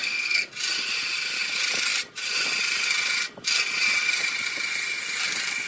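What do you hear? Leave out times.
Wood lathe running while a hand-held turning chisel scrapes and cuts the spinning wood: a steady, slightly wavering whine under many short scratching strokes.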